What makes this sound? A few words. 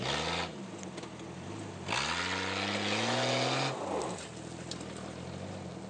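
SUV engine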